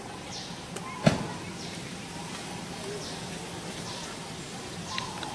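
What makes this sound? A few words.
outdoor ambience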